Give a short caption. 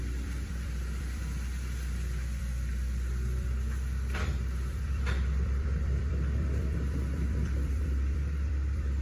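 Hitachi ZX110 excavator's diesel engine running steadily with a low rumble, with a few sharp knocks over it.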